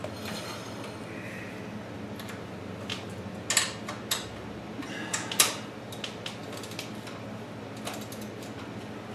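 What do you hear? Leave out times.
Hand tools clicking and clinking on metal in scattered, irregular strokes as the go-kart's disc brake caliper bolts are tightened.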